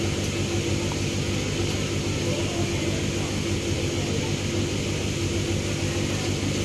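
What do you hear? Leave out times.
Steady low mechanical hum, unchanging throughout, with a few faint soft clicks and taps on top.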